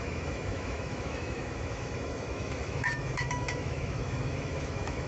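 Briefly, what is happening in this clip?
Metal spatulas clinking and scraping against a wide stir-fry pan as rice noodles are tossed for pad thai.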